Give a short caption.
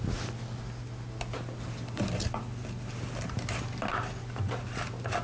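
Light plastic clicks and taps from handling a string trimmer's plastic fuel tank as the fuel line and filter are pushed back in through the filler neck and the screw-on fuel cap is fitted.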